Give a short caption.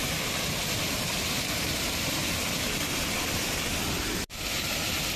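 Water splashing.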